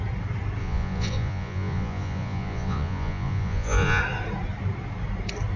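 Two faint computer mouse clicks about four seconds apart over a low steady hum, with a short breath about halfway through.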